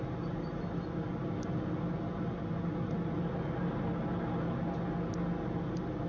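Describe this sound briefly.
Loud, steady mechanical drone: a constant low hum with even overtones and no rise or fall. It is the noise the filmer keeps hearing without seeing its source.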